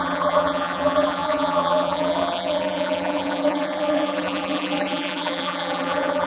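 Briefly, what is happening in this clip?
The motors and lift fans of two radio-controlled model hovercraft running: a steady, high-pitched hum whose pitch wavers up and down as they are throttled.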